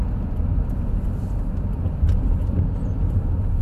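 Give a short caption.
Steady low rumble of a moving road vehicle.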